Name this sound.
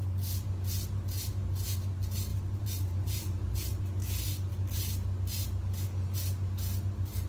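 safety razor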